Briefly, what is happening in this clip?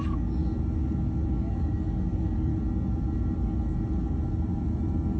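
Boeing 737-800's CFM56-7B turbofan engines running at taxi power, heard from inside the cabin at a window seat over the wing: a loud, steady low rumble with a faint hum.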